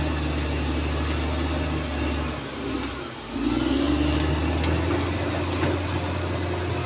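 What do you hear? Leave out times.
Caterpillar D6R XL bulldozer's diesel engine running steadily.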